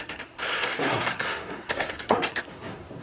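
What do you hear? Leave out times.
Irregular clicks, taps and knocks, with a few short squeaks among them.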